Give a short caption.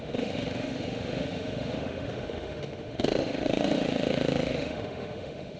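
Dirt bike engine running at low revs.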